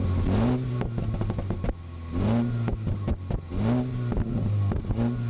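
Stock twin-tip exhaust of a 2015 Mini Cooper S (F56) with its 2.0-litre turbocharged four-cylinder, blipped from idle about five times. Each rev rises and falls back, followed by a string of sharp pops and crackles as the throttle is dropped. This is the overrun crackle the stock exhaust gives in sport mode.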